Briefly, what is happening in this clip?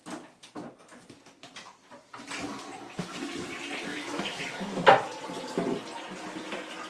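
A few short knocks and clatter.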